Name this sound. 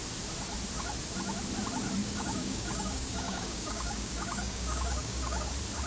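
guinea pig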